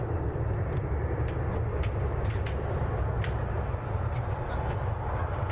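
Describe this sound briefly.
Steady jet engine rumble from an Airbus A320-200 rolling out on the runway after landing, with a few faint clicks scattered through.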